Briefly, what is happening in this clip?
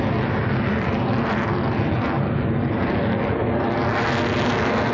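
Aircraft engine droning steadily overhead, a continuous hum with no break.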